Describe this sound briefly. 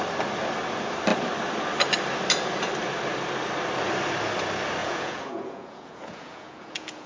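Plastic engine-bay cowl trim and covers being handled and clipped into place: a string of scattered clicks, knocks and scraping rubs.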